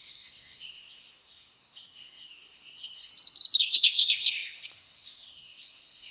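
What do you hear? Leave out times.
Birdsong.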